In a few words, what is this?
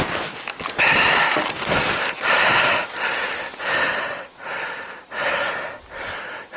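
breathing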